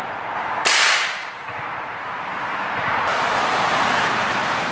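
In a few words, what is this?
gun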